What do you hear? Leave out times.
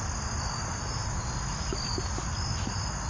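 Crickets chirping.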